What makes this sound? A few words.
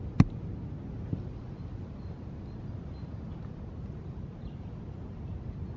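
food handling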